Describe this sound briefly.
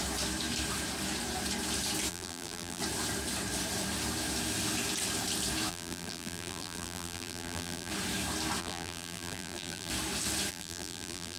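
Handheld shower head spraying water steadily onto a dog's wet coat and the tiled floor.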